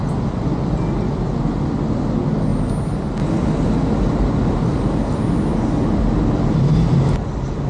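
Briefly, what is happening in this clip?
Car engine and road noise from a slowly moving car.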